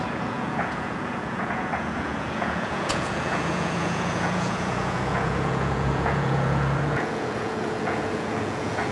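Steady traffic noise with a car engine running nearby; its low hum is strongest from about three and a half seconds in and drops away shortly before the sound cuts off suddenly near the end.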